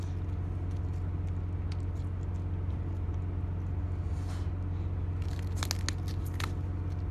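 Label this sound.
tortoise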